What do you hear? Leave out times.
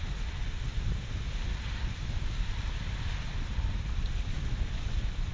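A car driving on a wet road in the rain, heard from inside the cabin: a steady low rumble of road and tyre noise under a hiss of rain and spray.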